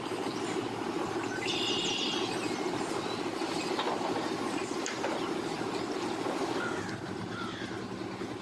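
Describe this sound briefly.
Engines idling at a boat ramp: a steady low hum.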